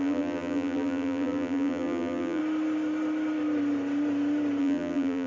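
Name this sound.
vacuum cleaner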